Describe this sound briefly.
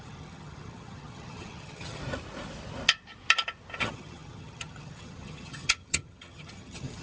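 Rubbing and handling noise as a new oil sump plug is turned in by hand.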